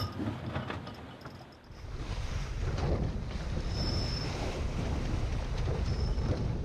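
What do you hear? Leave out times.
Wind buffeting the microphone and sea water rushing along the hull of an aluminium sailboat under way.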